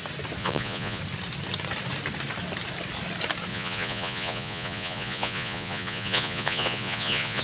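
Steady high-pitched drone of insects, with scattered faint rustles and crackles of wet leaf litter being stepped on or brushed.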